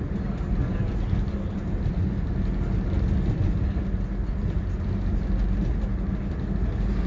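Diesel multiple unit running along the line, heard from inside the driving cab: a steady low rumble of the underfloor engine and wheels on the rails.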